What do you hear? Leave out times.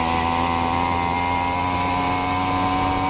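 Tomos Targa moped's small single-cylinder two-stroke engine running under way.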